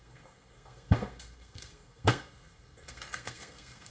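Two sharp knocks a little over a second apart, then the quick patter of a tarot deck being shuffled by hand.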